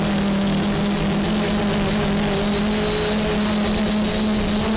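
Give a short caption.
Aosenma CG035 quadcopter's brushless motors and propellers humming steadily, heard close up from a camera strapped to the drone. The pitch shifts a little a few times, over heavy wind noise on the microphone.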